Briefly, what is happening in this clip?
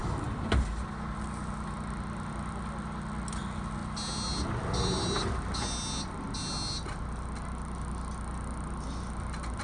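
Mercedes-Benz Citaro II city bus heard from inside while driving: its engine and drivetrain run with a steady low rumble.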